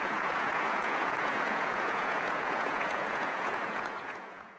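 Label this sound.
applause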